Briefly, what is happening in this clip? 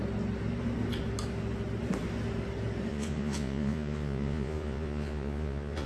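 A steady low machine hum with a faint steady tone above it runs throughout. Over it come a handful of faint, sharp clicks from a metal spoon scooping ice cream out of a plastic tub.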